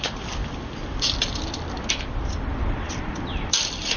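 Handling noise of a steel tape measure being stretched out along a frame: a few short rustles and scrapes over a steady low rumble.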